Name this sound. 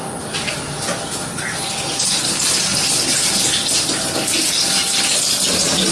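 water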